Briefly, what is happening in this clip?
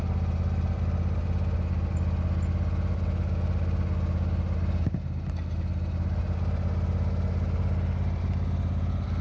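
Craftsman lawn tractor's engine idling steadily.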